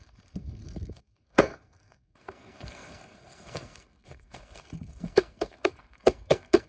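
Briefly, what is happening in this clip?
Plastic-wrapped die-cast toy tractors being handled and lifted out of a cardboard box.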